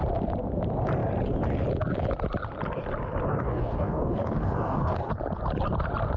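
Water rushing and splashing through an enclosed water slide tube as a rider slides down it, heard close up on a body-worn action camera, with a steady low rumble and many small splashes.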